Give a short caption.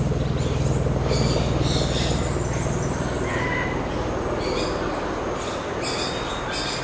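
Outdoor ambience.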